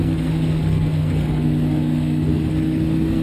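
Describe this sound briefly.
Motorcycle engine running steadily at highway cruising speed, with wind and road noise; its note steps slightly up or down a few times.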